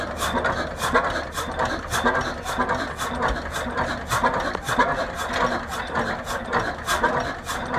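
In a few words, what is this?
hot-bulb engine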